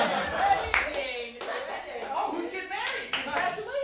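Audience clapping, with several voices talking and calling out over it.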